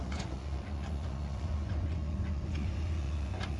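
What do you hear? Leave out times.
Komatsu PC200 hydraulic excavator's diesel engine running steadily under load while its bucket digs wet sand, with about five short knocks from the bucket and arm.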